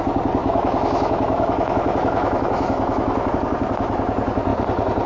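Kawasaki KLR 650's single-cylinder engine running at low revs with an even pulsing beat, about ten pulses a second, and a few faint clicks.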